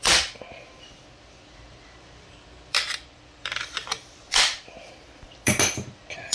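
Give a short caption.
Screwdriver prying at the clutch pack of a Honda GL1200 Gold Wing, metal on metal. It gives irregular sharp clicks and snaps, some singly and some in quick clusters, which is the makeshift tool slipping and catching on the clutch parts.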